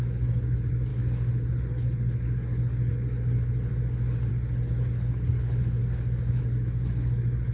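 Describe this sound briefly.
A steady low hum.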